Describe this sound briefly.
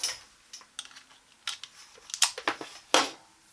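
Handling of an electric kettle and its power cord: scattered clicks, taps and knocks of plastic and metal.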